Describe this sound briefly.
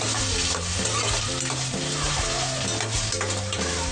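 Diced potatoes sizzling in hot ghee in a kadhai while a steel spoon stirs them, with scrapes and clicks of the spoon against the pan.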